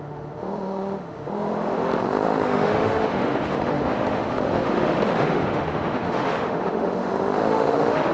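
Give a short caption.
A vehicle's engine running on the move, its revs climbing and dropping back several times as the vehicle speeds up and slows.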